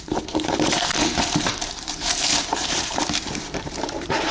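Clear plastic wrap crinkling as a sealed trading-card box is handled and opened, with scattered light taps and scrapes of the cardboard box.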